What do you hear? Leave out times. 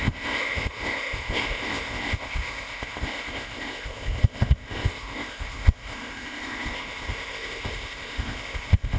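KTM enduro dirt bike engine heard close up, revving up and down with gear changes and throttle as the bike is ridden. Wind rumble on the microphone and frequent sharp knocks from bumps in the trail run through it.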